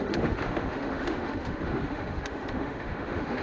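Mountain bike riding down a dry dirt singletrack: a steady rumble of tyres on dirt and air buffeting the camera microphone, with many small clicks and rattles from the bike over the rough ground.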